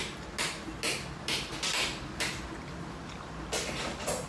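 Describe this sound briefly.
Person slurping glass noodles (sotanghon) from soup.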